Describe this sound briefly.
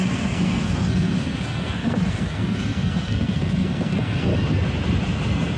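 Empty double-stack well cars of a freight train rolling past close by: a steady, loud rumble of steel wheels on the rail.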